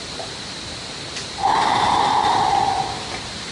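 A single exhale close to the microphone, a soft rush of breath about a second and a half long that starts about one and a half seconds in and fades out, against quiet background.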